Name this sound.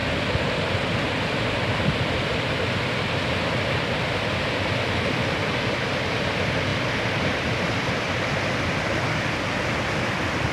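river rapids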